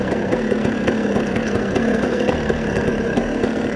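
Dirt bike engine running at a steady, moderate speed while riding along a dirt track, picked up close by the rider's onboard GoPro microphone.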